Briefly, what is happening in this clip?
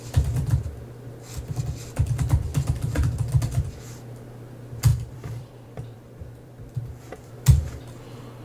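Typing on a computer keyboard in irregular bursts of keystrokes with short pauses between them.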